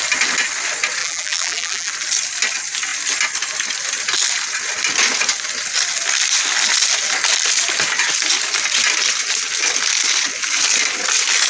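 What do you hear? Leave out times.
Footsteps crunching through dry grass and dry fallen leaves, a dense run of small crackles and snaps.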